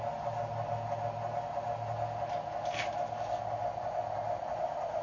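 Steady electrical hum with a higher steady drone over it, from a powered model train layout, and one brief rising swish about two and a half seconds in.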